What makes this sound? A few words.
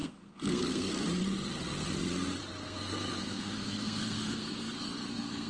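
diesel engine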